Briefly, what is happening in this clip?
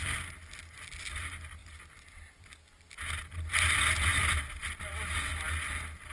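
Polaris snowmobile engine running, with wind buffeting the microphone. The level rises and falls.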